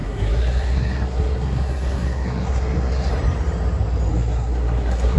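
Low, steady rumble of a heavy diesel engine, setting in about half a second in, with a single thump near the end.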